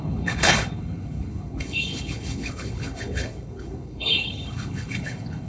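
Fingers rubbing moisturizing lotion into facial skin: soft rubbing strokes, with a sharp tap a little under a second in. A short high chirp-like tone sounds about two seconds in and again just after four seconds.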